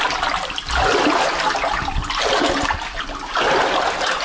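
Water rushing and splashing along a narrow brick-lined underground channel, loud and close, swelling in uneven surges about once a second.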